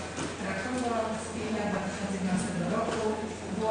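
A woman speaking continuously through the hall's microphone system, with a steady low hum beneath the voice.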